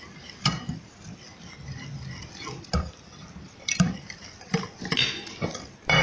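Hand wire whisk stirring flour and cocoa into cake batter in a bowl: soft stirring with irregular clicks and knocks of the whisk against the bowl, the loudest near the end.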